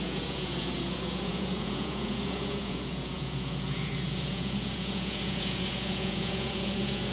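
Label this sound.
race car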